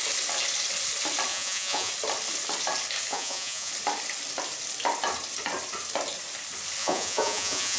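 Chopped onions sizzling as they drop into hot oil in a steel kadai, the hiss starting suddenly and holding steady, while a wooden spatula scrapes and stirs them with many short scraping strokes.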